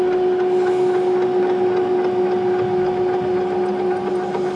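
3018 desktop CNC's stepper motors driving an axis at constant speed, a steady whine, as the machine sweeps a dial indicator across the bed to check the tram.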